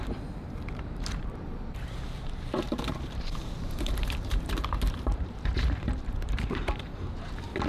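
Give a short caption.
Grilled chicken tikka pieces being slid off a thin metal skewer by hand onto a banana leaf on a steel plate: scattered light clicks, scrapes and soft knocks.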